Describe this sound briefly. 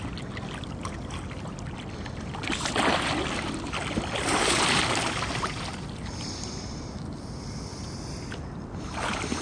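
A hooked wels catfish thrashing at the surface right beside an inflatable boat during the fight.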